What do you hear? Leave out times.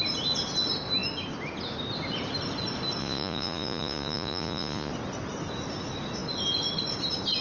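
Songbirds singing.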